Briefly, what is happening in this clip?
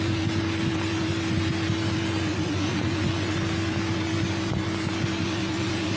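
Steady hiss and low hum of an old film print's soundtrack, with a wavering tone and scattered crackles and pops; no other sound.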